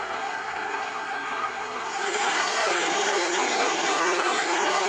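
Steady whirring and humming of a pickup truck running on a chassis dynamometer's rollers in a test cell, with a steady tone under the noise. About two seconds in the sound gets louder and brighter.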